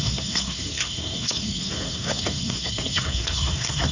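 Eating cooked snails, with about eight short, sharp clicks from picking the meat out of the shells with a toothpick and chewing, roughly two a second. Under them runs a steady, high-pitched drone of insects.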